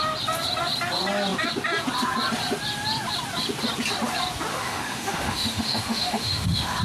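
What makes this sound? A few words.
chicken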